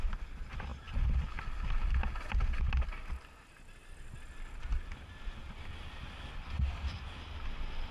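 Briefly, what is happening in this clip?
Lapierre Spicy 327 enduro mountain bike rattling and knocking over a rocky downhill trail, with wind rushing on the action-camera microphone.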